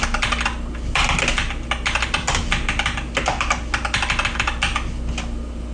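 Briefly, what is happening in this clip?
Computer keyboard being typed on in quick runs of keystrokes with short pauses between them, over a faint steady hum.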